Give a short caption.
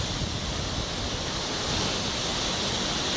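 Swollen, muddy floodwater rushing past in a steady torrent, a flash flood from a cloudburst.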